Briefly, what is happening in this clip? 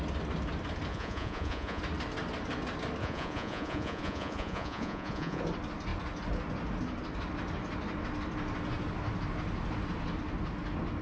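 Sky Ship amusement-ride car running along its elevated rail.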